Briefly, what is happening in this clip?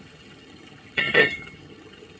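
Pot of oden broth simmering: a low, steady bubbling hiss with a few faint clicks.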